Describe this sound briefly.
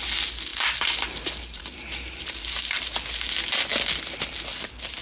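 Clear plastic wrapping crinkling as hands pull it off a hatching egg, with several sharp crackles.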